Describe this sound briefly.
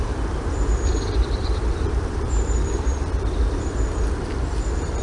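Steady rushing of flowing river water.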